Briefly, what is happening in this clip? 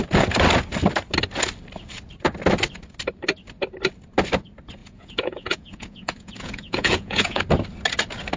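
Irregular clinks, knocks and scrapes of sheet-metal parts being handled and worked loose as a window air conditioner is taken apart by hand for scrap.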